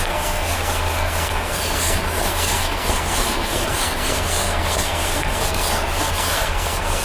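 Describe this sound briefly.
Whiteboard being wiped clean with a hand-held eraser.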